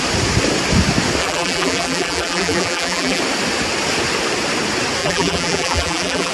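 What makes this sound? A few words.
creek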